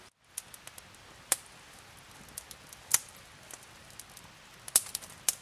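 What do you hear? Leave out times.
A wood fire crackling, with frequent sharp, irregular pops and snaps over a low steady hiss.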